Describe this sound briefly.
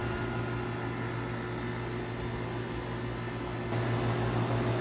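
A 2001 Carrier 10 SEER 2.5-ton central air conditioner's outdoor condenser starts up.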